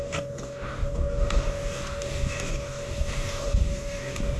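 Boat motor running steadily while trolling, with a constant whine over a low rumble, and wind buffeting the microphone.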